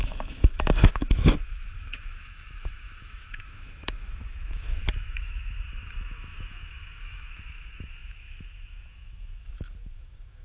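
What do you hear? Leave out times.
Wind buffeting an action camera's microphone, a steady low rumble.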